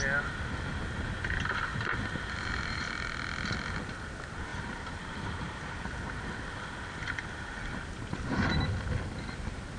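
Wind rumbling on the microphone over water lapping around a small boat on a choppy sea, with a single sharp knock about one and a half seconds in.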